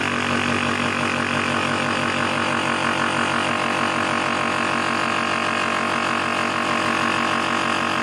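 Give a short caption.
Small Titan bench grinder running steadily, its sanding drum cutting a scarf along the edge of a thin plywood strip.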